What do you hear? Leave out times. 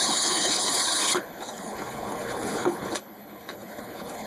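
Scattered sharp clicks and knocks of hands handling ignition coil connectors and a ratchet under the engine, over a steady background hiss.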